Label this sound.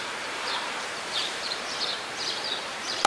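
bird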